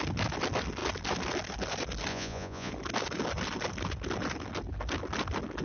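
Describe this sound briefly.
Inside the cab of an EMD SD24 diesel locomotive under way: the low, steady drone of its diesel engine under rapid, irregular rattling and knocking from the cab as it rides over rough track.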